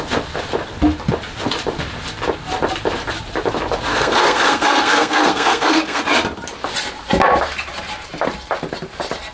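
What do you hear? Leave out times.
Bow saw cutting through a scrap-wood board in fast back-and-forth strokes, in two bouts with a pause between.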